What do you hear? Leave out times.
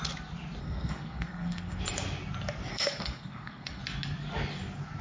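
Small metallic clicks and taps from a billet aluminium twist-throttle housing being handled and fitted together.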